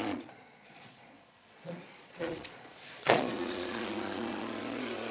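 Delonghi Dedica espresso machine's vibration pump humming as it pulls a shot through pre-ground coffee that builds only about 4 bars of pressure. The hum stops about half a second in, and after about three seconds it starts again with a click and runs steadily.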